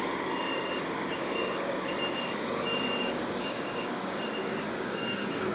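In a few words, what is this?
truck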